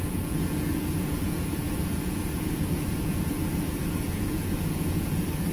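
1997 GMC Sierra K2500's 5.7-litre V8 idling steadily, just started from cold and still in open loop.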